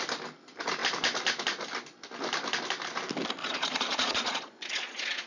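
A sticking door being jiggled and rattled at its latch: a fast run of clicks and knocks in several stretches with short breaks. The door won't open properly.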